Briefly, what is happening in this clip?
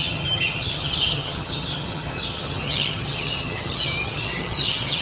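Birds chirping and trilling over and over.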